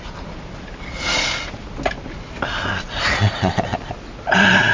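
Soft, scattered breathy sounds, then a man laughing about four and a half seconds in.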